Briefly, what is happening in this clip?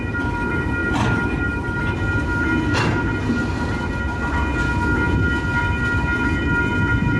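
Container freight train rolling past.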